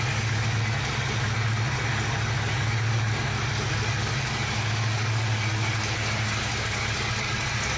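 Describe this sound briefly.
1966 Ford Mustang's 289 four-barrel small-block V8 idling steadily, still warming up after a cold start.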